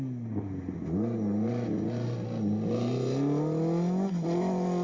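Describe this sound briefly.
BMW E30 rally car engine on a stage.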